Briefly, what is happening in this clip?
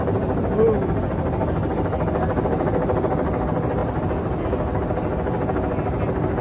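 A steady engine drone at an even pitch and level.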